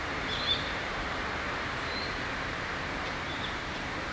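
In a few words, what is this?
bird calls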